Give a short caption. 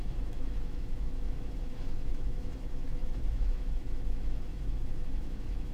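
Steady low background rumble with a steady hum above it, unchanging throughout.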